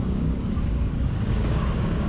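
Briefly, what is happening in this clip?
Honda Click 125i scooter's single-cylinder four-stroke engine running steadily at low speed, mixed with road and traffic noise.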